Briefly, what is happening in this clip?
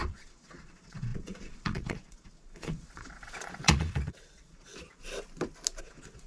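Hand-tool work on a wooden window frame: a run of small clicks, scrapes and light knocks.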